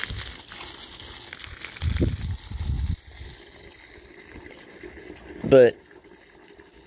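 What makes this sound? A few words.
garden hose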